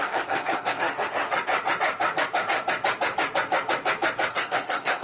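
Electric chaff cutter (toka) running with its flywheel blades chopping green fodder as it is fed in: a rapid, even chopping rhythm of about nine strokes a second over the hum of the machine.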